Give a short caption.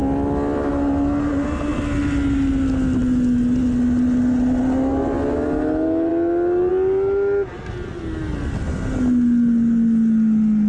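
Kawasaki superbike's engine at racing speed, heard from the bike itself. Its note climbs under acceleration and falls back repeatedly.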